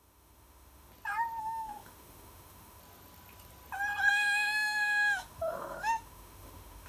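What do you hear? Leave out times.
A cat meowing.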